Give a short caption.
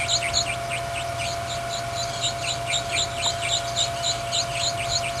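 Nestling songbirds begging for food at the nest: a fast, continuous stream of short, high, thin cheeps that comes in runs with brief lulls.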